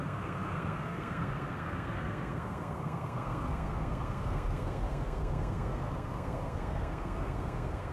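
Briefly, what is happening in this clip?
Blizzard wind blowing steadily with a deep rumble.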